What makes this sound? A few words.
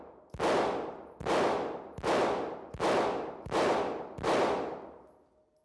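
pistol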